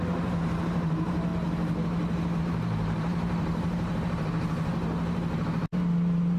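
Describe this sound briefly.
Ride inside a 2000 NovaBus LFS city bus: its engine drones steadily.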